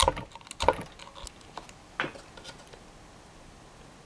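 Handling noise: a few sharp clicks and light knocks of a hand and a thin tool at the print and the glass print bed, the loudest about a quarter second, one second and two seconds in.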